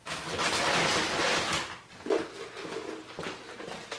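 A feed scoop digging into a sack of molasses-coated sweet-feed pellets with corn and oats: a rattling rush of pellets for about a second and a half, then quieter handling and a few footsteps.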